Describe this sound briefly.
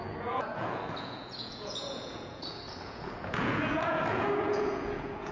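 Live basketball game sound in a gym: sneakers squeaking in short, high chirps on the hardwood court.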